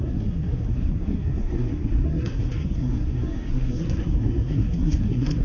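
Steady low rumble of a vehicle's engine and tyres heard from inside the cab while driving along a road, with a few faint ticks.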